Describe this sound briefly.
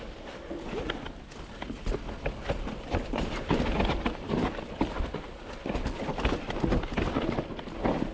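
Mountain bike riding down a rough, muddy singletrack: tyres on dirt and a constant rattle of chain and frame over the bumps.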